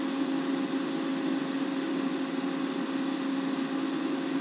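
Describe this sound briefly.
Auto Meter carbon-pile battery load tester running under a continuous draw of about 110 amps during a 1C load test. Its cooling fan makes a steady whir with a constant low hum.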